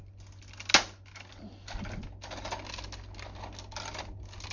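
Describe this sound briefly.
Hard plastic parts of a DX Tridoron toy car clicking, rattling and knocking as they are handled and a wheel is pulled off and swapped.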